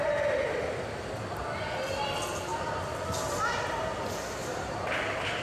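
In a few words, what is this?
footsteps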